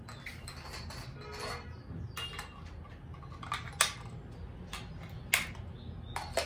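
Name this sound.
equipment handling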